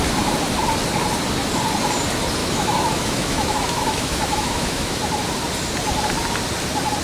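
Forest ambience: a bird repeating a short call over and over, roughly every half second to a second, over a steady hiss.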